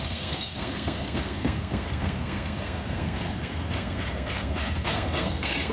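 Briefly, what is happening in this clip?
Freight train cars rolling through a curve: steel wheels grinding and squealing against the rails.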